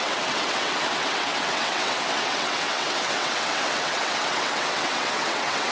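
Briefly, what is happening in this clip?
Mountain stream rushing and splashing down a whitewater cascade over rock ledges, a steady loud rush.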